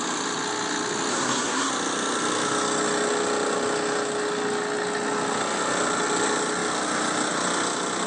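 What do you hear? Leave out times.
Spray rig's engine-driven pump running steadily with a constant hum, under the hiss of water jetting from a hand spray gun on a hose.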